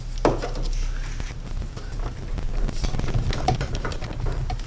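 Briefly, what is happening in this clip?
Small metallic clicks, taps and scrapes of hand work at a car's sheet-metal firewall as a screw is worked in to fix a clutch-cable firewall adjuster.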